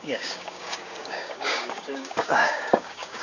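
Small clicks and scrapes of hand tools working among motorcycle wiring, with one sharp snap about two and a half seconds in: side cutters snipping through a plastic cable tie.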